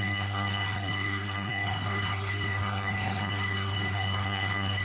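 Level-crossing warning bells ringing on without a break, a steady cluster of high ringing tones over a constant low hum, signalling that a train is approaching.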